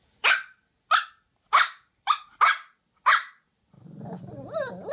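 Two Shih Tzus barking and grumbling at each other: six short, sharp barks over the first three and a half seconds, then from about four seconds a drawn-out, growly, warbling grumble that slides up and down in pitch.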